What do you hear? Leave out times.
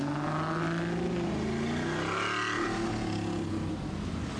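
Supercar engines accelerating away one after another, each pitch climbing and dropping back as it shifts gear, with a few sharp cracks among them.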